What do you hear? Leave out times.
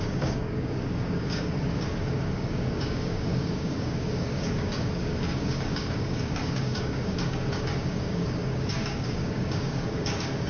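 Grilling utensils knocking and scraping on a large round flat-top steel griddle in irregular clatters, over a steady loud low rumble of the kitchen exhaust hood.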